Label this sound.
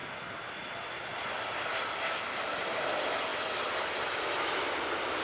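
jet airliner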